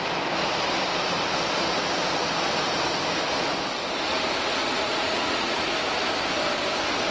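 Steady jet aircraft noise on an airport apron, an even rushing whine. The level dips briefly about halfway through, and a faint steady tone then joins in.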